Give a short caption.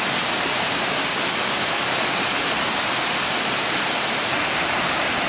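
Steady rushing of a rocky mountain stream, water pouring over stones in an even hiss.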